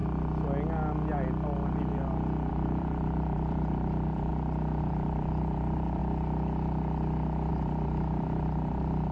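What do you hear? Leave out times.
Suzuki 2.5 hp outboard motor running steadily, pushing a small boat along at cruising speed.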